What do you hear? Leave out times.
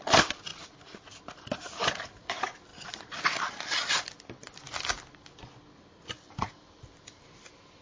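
Hands opening a cardboard blaster box of basketball trading cards and taking out its foil packs.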